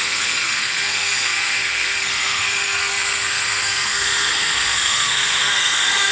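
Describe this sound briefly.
Home-built gantry CNC router machining a wood slab: the handheld router motor used as its spindle runs steadily at high speed while cutting. Several whining tones drift up and down in pitch as it runs.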